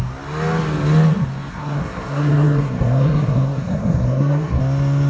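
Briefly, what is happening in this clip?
Snowmobile engine running under varying throttle while riding through deep powder.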